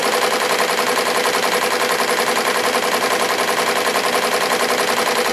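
SWF commercial embroidery machine stitching lettering into a baseball cap: a steady, rapid chatter of needle strokes, about ten a second, at a slower speed suited to caps.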